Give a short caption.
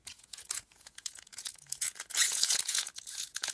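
A foil hockey card pack wrapper being torn open and crinkled.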